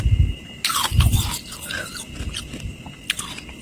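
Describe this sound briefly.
Biting and chewing of soft, slushy freezer frost.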